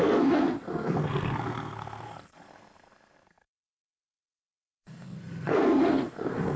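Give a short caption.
Tiger roaring.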